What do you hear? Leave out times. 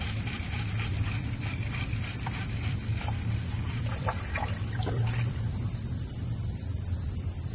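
Dense insect chorus: a steady, rapidly pulsing high-pitched buzz.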